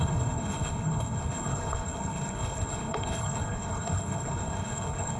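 Steady high-pitched insect drone over faint outdoor background, with one sharp click about three seconds in.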